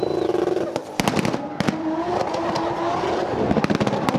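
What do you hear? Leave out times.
Turbocharged Toyota 1JZ straight-six in a BMW E36 drift car, revving hard through drifts.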